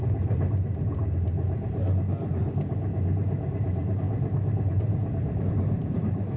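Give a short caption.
Passenger train running along the track, heard from inside the passenger cabin: a loud, steady low rumble of wheels and running gear, with occasional light clicks.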